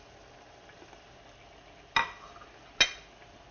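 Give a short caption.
A utensil stirring a simmering marsala sauce in a skillet as it thickens with a butter-and-flour mix: about a dozen irregular knocks and clinks against the pan.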